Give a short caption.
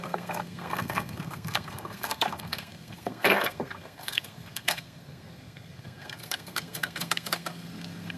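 Steel tie-down chains clanking and rattling against metal and the trailer's wooden deck as they are handled and pulled loose, in several bursts of clatter.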